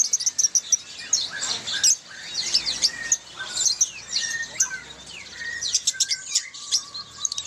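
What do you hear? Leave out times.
A flock of Fischer's lovebirds chattering together: many rapid, overlapping shrill chirps and short downward-sweeping calls, with no pause.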